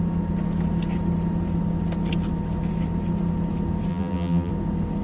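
Steady low hum of a parked vehicle running, heard from inside the cab, with a few faint scattered ticks.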